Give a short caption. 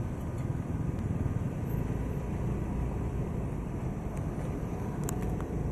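Steady rumble of city street traffic, an even low noise without breaks, with a few faint clicks.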